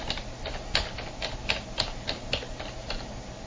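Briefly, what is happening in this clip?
Typing on a computer keyboard: a run of irregular key clicks over a steady low hum.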